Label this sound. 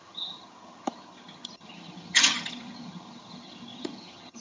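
birds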